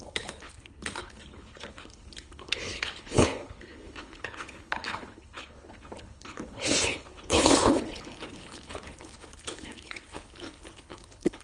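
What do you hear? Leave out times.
Eating sounds: spicy mixed noodles slurped in about ten short bursts, with chewing and a sharp click of chopsticks or a dish in between.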